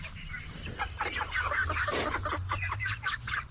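A flock of young chickens making many short, quiet clucks and chirps.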